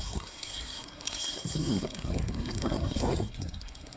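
Fishing reel being cranked, a steady mechanical whir with fine clicking, over bursts of low rumble on the microphone.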